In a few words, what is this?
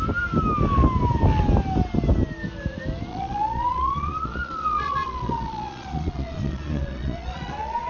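siren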